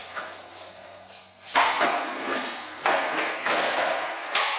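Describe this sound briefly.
Skateboard on a concrete garage floor: wheels rolling with a rough rumble, broken by several sharp clacks and thuds.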